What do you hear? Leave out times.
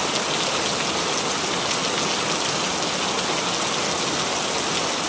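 Steady rain: a continuous even hiss with fine scattered drop ticks.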